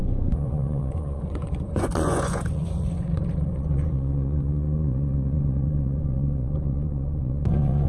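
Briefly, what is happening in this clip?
Car engine running low and steady as a tyre rolls slowly over objects on asphalt. About half a dozen sharp crunches and cracks come at intervals as things are crushed under the wheel: waffle cones, a drink can, drink cartons.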